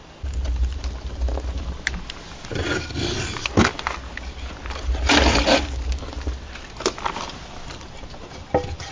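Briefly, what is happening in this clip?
Split firewood being handled: logs knocking and clattering against each other as they are pulled from a stacked woodpile, with short scraping rustles.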